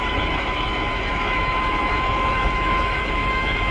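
Outboard motor of a MacGregor 26X sailboat running steadily at low harbour speed, a constant drone with a thin steady whine over it.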